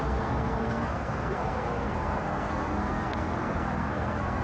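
Steady rumble of road traffic, with faint engine tones drifting in pitch.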